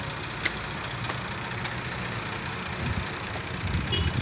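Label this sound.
tractor engine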